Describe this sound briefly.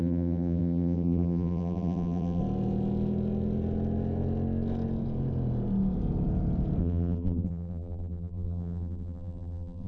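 A 2018 Dodge Charger R/T's Hemi V8 under hard acceleration, heard from inside the car. The engine pitch climbs and drops sharply at each of several upshifts.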